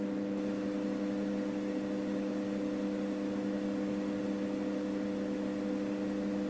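Steady electrical hum of a few fixed low tones over a soft hiss. It cuts off abruptly near the end and gives way to noisy outdoor background sound.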